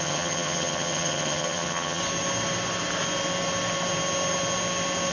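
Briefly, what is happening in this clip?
A small washing machine running with a steady, even hum, with a few faint clicks scattered through it.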